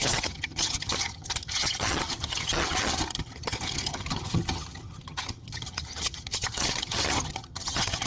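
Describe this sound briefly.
Foil wrappers of Diamond Kings baseball card packs being torn open and crinkled by gloved hands, the cards slid out of each pack; irregular crackling bursts follow one another throughout.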